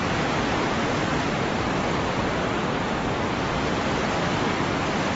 東港村, Zhuangwei Township, Yilan County - On the beach
Sound of the waves, River to the sea, On the beach
Zoom H2n
18 November 2016, ~16:00